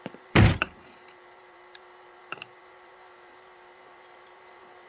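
A single dull thump about half a second in, then a couple of faint clicks; the rest is near silence with a faint steady hum.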